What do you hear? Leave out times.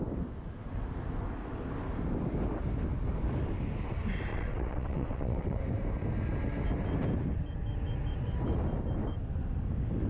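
Wind rushing and buffeting on the microphone, mixed with tyre and road noise, while riding fast at roughly 30 to 60 km/h.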